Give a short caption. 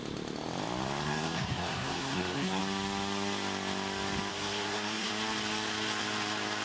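Small engine of a homemade multirotor aircraft running rough and low.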